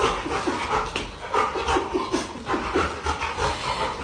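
Golden retriever panting quickly and excitedly, a fast, even run of breaths.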